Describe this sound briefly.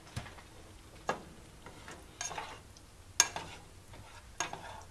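Plastic spatula scraping and tapping in a nonstick saucepan as jarred tomato sauce is stirred: a string of short scrapes and knocks.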